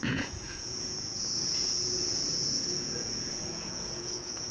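Insects chirring steadily in a continuous high-pitched drone, with a brief vocal sound from a man just after the start.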